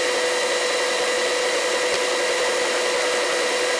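Helicopter in forward flight: loud, steady engine and rotor noise with a constant high whine.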